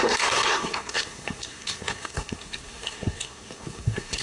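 Kittens eating wet food at their bowls: scattered faint clicks and ticks of chewing and lapping, mixed with small paws moving on the wooden floor, after a brief rustling scrape at the very start.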